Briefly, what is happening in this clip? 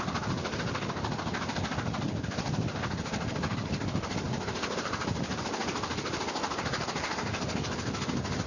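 BR Standard Class 7 'Britannia' Pacific steam locomotive, a two-cylinder engine, hauling nine coaches, its exhaust beating in a rapid, continuous chatter, heard from an open coach window along with the train's running noise on the rails and the rush of air.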